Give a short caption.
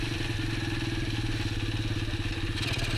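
X19 super pocket bike's small engine running while the bike is ridden, the pitch rising and falling in long swells as it speeds up and eases off.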